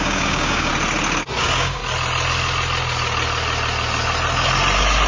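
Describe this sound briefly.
Truck engine sounds running in several edited sections, with birds chirping.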